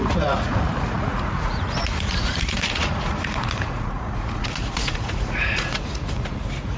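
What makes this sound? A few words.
fishing gear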